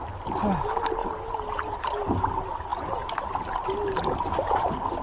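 River water sloshing and trickling around a swamped canoe as it is pushed and pulled in the current, with a few small knocks of gear against the hull.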